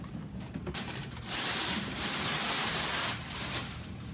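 Paper and cardboard rustling while a magnetic-lid shoe box is opened and handled, with a few light knocks before about two seconds of steady rustling in the middle.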